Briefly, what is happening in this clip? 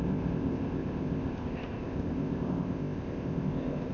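Scania K230UB bus's five-cylinder diesel engine running under way, heard from inside the passenger cabin.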